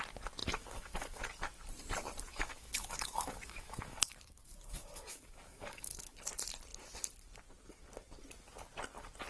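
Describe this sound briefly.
Close-miked eating of jjapagetti black-bean sauce noodles.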